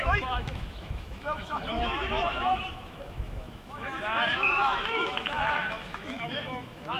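Men's voices shouting and calling across a rugby pitch during open play, in short bursts with a brief lull midway.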